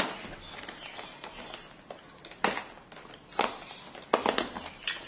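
Small cardboard box being handled and cut open with a box cutter: a handful of sharp clicks and taps with light rustling of cardboard and plastic wrap.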